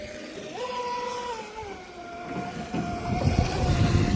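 Rage Black Marlin electric RC speedboat running on the water: a high motor whine that jumps up in pitch about a second in as the throttle opens, eases back down and then holds steady, with a louder low rushing noise in the second half.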